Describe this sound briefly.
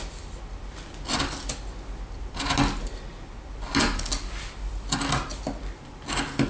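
Hand carving tool cutting and shaving wood.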